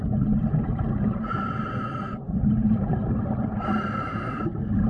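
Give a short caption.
Underwater sound of a diver breathing through a regulator.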